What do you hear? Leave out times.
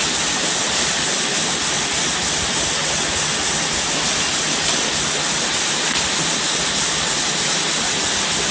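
Steady high-pitched drone of insects with an even background hiss, and a few faint clicks.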